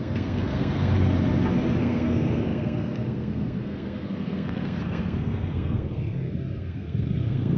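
Road traffic passing: a coach bus drives by, followed by several motorcycles. One motorcycle engine passes close and louder near the end.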